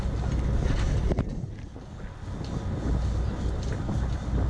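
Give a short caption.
Wind buffeting the microphone over the rumble of a fishing boat's engine.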